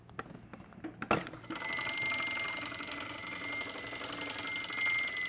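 A few knocks as the small door is handled, then, about two seconds in, a homemade anti-theft door alarm starts ringing: a 9-volt DC motor spinning against a steel bell cover, set off by the door being opened. The ringing is continuous and grows louder about five seconds in.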